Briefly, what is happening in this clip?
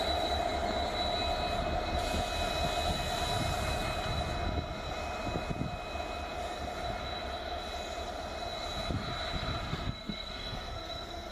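Pair of WDG-4 diesel-electric locomotives running light past and away, their EMD two-stroke diesel engines droning with steady high tones over the rumble.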